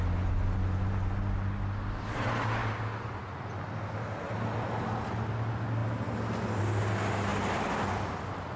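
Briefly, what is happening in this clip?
A large engine running with a steady low hum.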